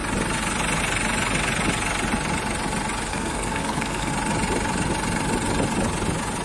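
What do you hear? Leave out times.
John Deere combine harvester's diesel engine running steadily at idle, heard up close.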